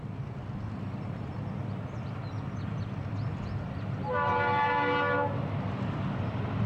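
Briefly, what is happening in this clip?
Diesel freight train approaching a grade crossing, its locomotive air horn sounding the crossing signal: two long blasts, a short one and a final long one over the growing engine rumble. After the horn the train rolls past with steady wheel and car noise.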